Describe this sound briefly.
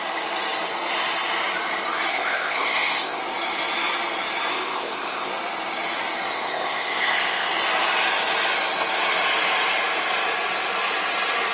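Handheld gas torch hissing steadily as it heats a seized, rusted brake drum.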